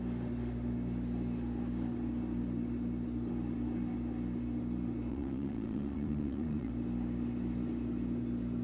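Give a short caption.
Steady low mechanical hum of a reef aquarium's running equipment, with a faint even flutter under the drone.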